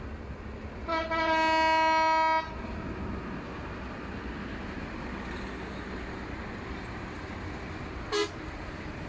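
Diesel locomotive horn: a short toot, then a held single-pitch blast of about a second and a half, about one and a half seconds in, and one brief toot near the end, over a low steady rumble.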